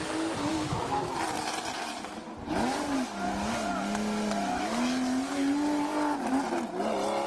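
Porsche 911 rally car's flat-six engine at high revs passing at racing speed, the pitch swooping up and down as the driver lifts off and changes gear. The revs drop briefly about two seconds in, then climb again, with another short dip near the end.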